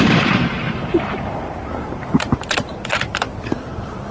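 The echo of a gunshot fired at a bobcat dying away in the first half second, then a few faint, sharp clicks about two and a half to three and a half seconds in.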